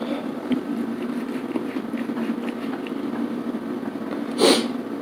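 Kitchen knife cutting through a baked stuffed bell pepper on a metal baking sheet: faint, scattered small crunches and taps over a steady low hum. About 4.5 s in comes one short, loud rush of noise.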